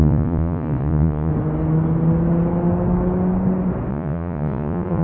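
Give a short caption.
Boeing 737 jet engines running on the runway.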